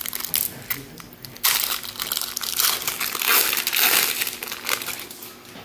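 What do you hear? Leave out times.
Plastic wrapper of a 1993-94 Fleer Ultra basketball card pack crinkling as it is torn open and handled, in irregular bursts.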